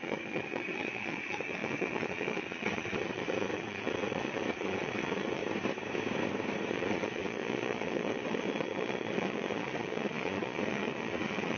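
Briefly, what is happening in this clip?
Electric hand mixer running steadily at medium speed, its beaters creaming butter and sugar in a steel bowl.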